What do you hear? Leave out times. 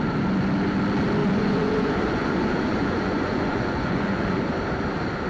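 Suzuki Hayabusa inline-four sport bike running hard at high speed under heavy wind rush.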